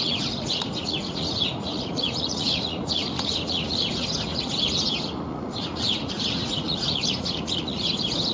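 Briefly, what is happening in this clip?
Sparrows chirping continuously, many rapid overlapping chirps from several birds, with a few brief lulls.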